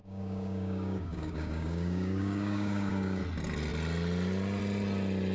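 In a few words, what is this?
car engine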